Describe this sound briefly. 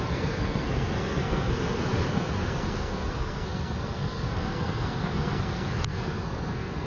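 Wind rushing over the microphone with surf breaking below, and sharp clicks of steel nail clippers cutting a toenail.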